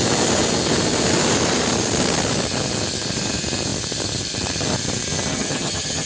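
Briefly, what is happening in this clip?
Handheld angle grinder cutting through a damaged steel bolt on a washing machine's gearbox flange.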